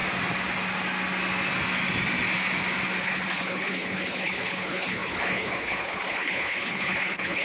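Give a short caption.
3-ton electric wire rope hoist running under power as it is driven forward, a steady electric-motor hum with gear noise that holds even throughout.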